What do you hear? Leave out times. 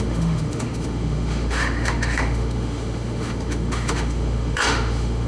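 Grooming scissors snipping the beard hair of a West Highland White Terrier: scattered quick snips and clicks, a few sharper ones, over a low steady hum.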